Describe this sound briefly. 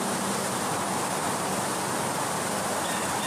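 Outdoor ambience: a steady hiss.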